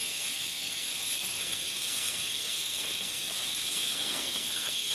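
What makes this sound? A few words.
insects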